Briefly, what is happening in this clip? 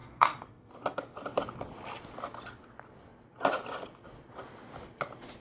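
Plastic LEGO pieces clicking and clattering as they are handled and pressed onto the model, in irregular sharp clicks with a few louder snaps.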